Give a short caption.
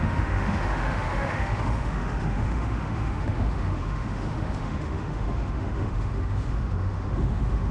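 Car driving on a wet road in the rain, heard from inside the cabin: a loud, steady low rumble of tyres and road.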